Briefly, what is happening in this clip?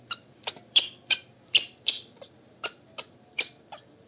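Baby monkey's high, squeaky calls.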